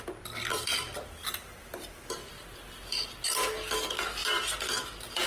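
Spoon stirring and scraping against a metal pot while mixing milk powder into milk, with scattered clinks and scrapes that come thicker in the second half.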